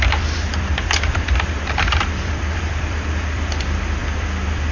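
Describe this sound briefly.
Computer keyboard typing: scattered single keystroke clicks.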